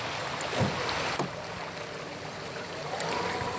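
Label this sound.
engine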